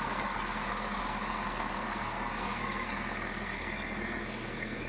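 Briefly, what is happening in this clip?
Underfloor diesel engine of a Class 170 Turbostar idling steadily, an MTU six-cylinder turbocharged unit, heard close beside its turbocharger and exhaust.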